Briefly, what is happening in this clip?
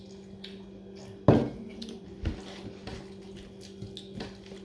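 Close-up mouth sounds of a person eating rice and raw onion by hand: chewing and biting, with a handful of sharp crunchy clicks standing out. A steady low hum lies underneath.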